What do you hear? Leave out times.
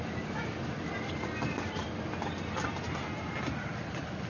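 Busy background ambience: birds chirping, indistinct voices and scattered light clicks and taps.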